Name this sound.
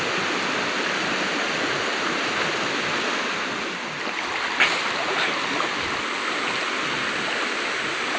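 river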